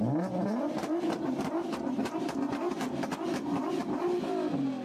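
Nissan GT-R's twin-turbo V6 revved repeatedly while standing still, the pitch rising and falling with each blip. Through the middle, a rapid series of sharp exhaust pops and crackles rides over the revs.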